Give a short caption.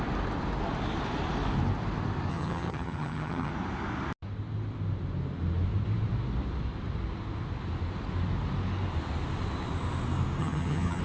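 City street traffic with diesel buses driving past, their engines giving a low rumble under the road noise.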